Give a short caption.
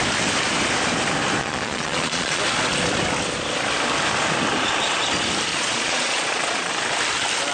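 Steady seaside ambience of small waves washing on a pebble shore, with the low hum of a distant boat engine and faint voices.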